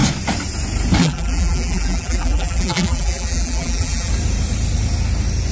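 Farm tractor's diesel engine running steadily under heavy load as it hauls two trailers loaded with sugarcane, with a few short knocks in the first three seconds.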